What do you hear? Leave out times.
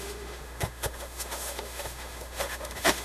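Cardboard being handled: a box flap and its insert rustle, scrape and knock lightly in a string of short, scattered sounds, over a steady low hum.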